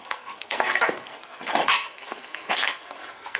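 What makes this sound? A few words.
footsteps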